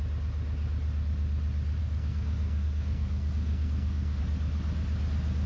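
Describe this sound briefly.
Diesel locomotive approaching a level crossing.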